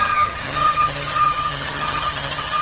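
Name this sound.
garbage truck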